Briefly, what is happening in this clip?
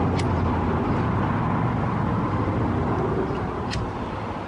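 Outdoor traffic noise.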